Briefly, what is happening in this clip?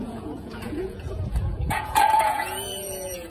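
Tin cans in a can-knockdown game toppled by a thrown beanbag.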